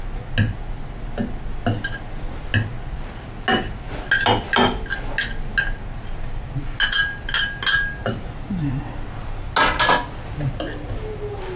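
Spoon clinking and scraping against a dish while rice vermicelli is tossed with fried garlic. Light scattered taps, with louder bunches of clinks about three and a half, seven and ten seconds in.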